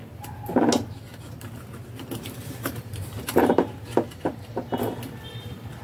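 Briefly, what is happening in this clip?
A rooster crowing: several shorter calls.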